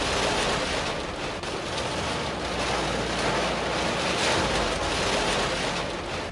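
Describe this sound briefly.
Volcanic eruption's lava fountain.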